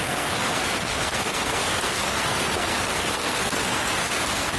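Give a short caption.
Steady rain falling on forest leaves and undergrowth: an even hiss with scattered sharper drip ticks.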